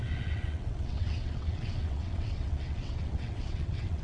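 Red felt-tip marker drawing loops on paper, a faint scratching of quick strokes over a steady low hum, with a brief faint high tone near the start.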